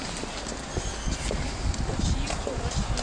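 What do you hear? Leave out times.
Footsteps of several people walking on a stone pavement, with a heavy, irregular low rumble of wind buffeting the phone's microphone.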